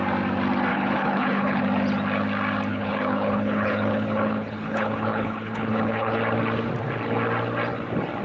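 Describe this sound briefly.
Hawker Hurricane's Rolls-Royce Merlin V12 piston engine and propeller running at display power as the fighter flies past overhead.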